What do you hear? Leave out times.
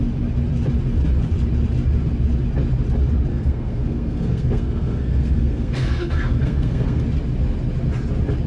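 A Class 108 diesel multiple unit running along the line, heard from the driver's cab: the steady drone of its underfloor diesel engines and wheels on rail.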